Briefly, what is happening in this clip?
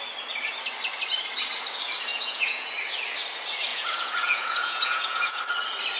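Birds chirping and singing in overlapping bouts of short calls and trills, over a steady background hiss.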